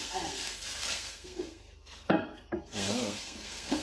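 A rubbing, scraping noise with voices over it, and two sharp knocks a little over two seconds in.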